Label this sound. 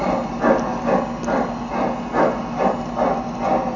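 model train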